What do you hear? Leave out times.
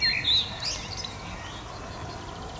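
Birds calling and chirping over a steady low background hum.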